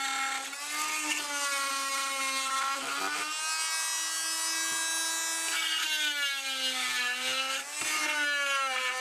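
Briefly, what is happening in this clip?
Chicago Electric oscillating multi-tool with a carbide tile and masonry blade, running continuously as it works at the edge of an old floor tile.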